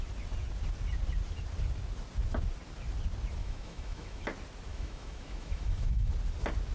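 Knife chopping into a pineapple on a wooden chopping board: three sharp knocks about two seconds apart.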